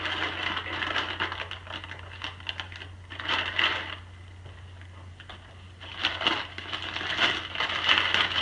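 Crinkling and rustling of packaging as a small mailed parts package and its paper packing slip are torn open and handled, in irregular bursts with a quieter lull about halfway through.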